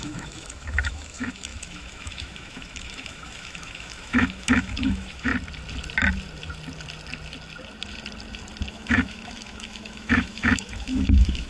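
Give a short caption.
A scuba diver's breathing heard underwater.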